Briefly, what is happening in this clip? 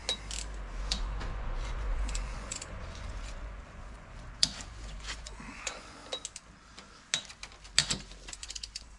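Hand ratchet clicking in repeated short runs, with metal clinks of tools against steel, as bolts are worked at the flywheel hub of a Deutz DX90 tractor.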